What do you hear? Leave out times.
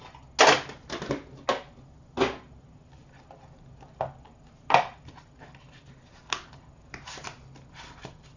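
Irregular clicks, taps and knocks as a metal tin box of trading cards is opened and its inner card box handled on a glass counter.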